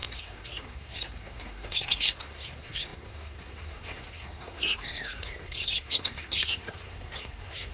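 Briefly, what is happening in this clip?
Budgerigars chirping and chattering in short, scattered high calls, coming in busier clusters now and then.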